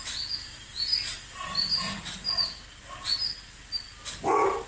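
An animal's repeated short high chirps, about two a second, and a dog barking once about four and a half seconds in.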